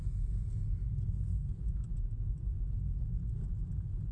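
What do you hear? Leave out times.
Car cabin noise while driving.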